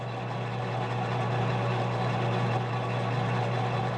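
Metal lathe running with its tool taking a light taper cut along a spinning rod: a steady motor hum under the even hiss of the cut.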